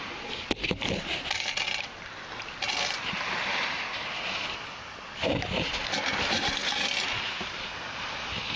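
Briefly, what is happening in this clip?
Water sloshing and splashing as a metal detector and sand scoop are worked in shallow water, with several louder bursts of splashing and a few sharp clinks and rattles from the scoop's contents.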